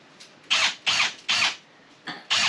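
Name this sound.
power drill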